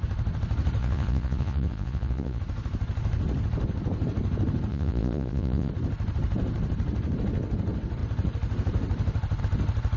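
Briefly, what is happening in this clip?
Strong wind buffeting the microphone.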